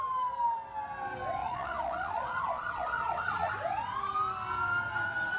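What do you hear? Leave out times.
Several fire-truck sirens sounding at once as the apparatus drives past.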